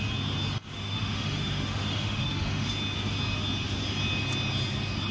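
Distant Antonov An-148 jet airliner on the runway, its turbofan engines running with a steady high whine over a low rumble. The sound drops out for an instant about half a second in.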